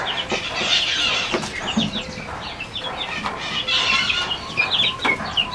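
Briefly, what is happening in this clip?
Young chicks of a frizzle and Músico Brasileiro cross, peeping in many short, high chirps while pecking at a feeder, with scattered sharp pecking clicks.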